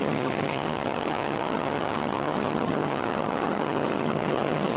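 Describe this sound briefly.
Boeing 737-800's CFM56-7B turbofan engines running at low taxi thrust: a steady jet noise that swells slightly now and then.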